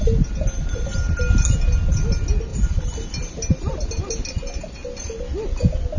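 Bells on a grazing flock of sheep clinking faintly and irregularly, with a few sheep bleating.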